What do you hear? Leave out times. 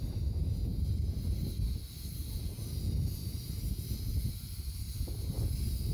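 1925 Vulcan narrow-gauge steam locomotive moving slowly past at close range, with a steady hiss of escaping steam over a low rumble.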